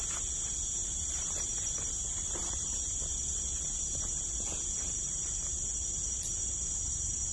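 Steady high-pitched chorus of insects, a continuous shrill drone that does not let up, with a few faint soft knocks and a single click about six seconds in.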